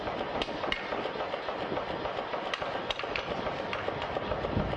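A hand hammer striking a red-hot parang blade on a steel anvil in a series of uneven, sharp metal-on-metal blows, over steady background noise.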